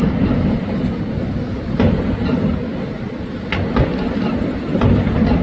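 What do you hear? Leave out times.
Aerial fireworks shells bursting.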